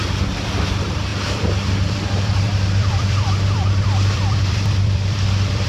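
Motorboat engine running with a steady low hum, under wind and water noise. About halfway through, five quick falling whoops from a siren.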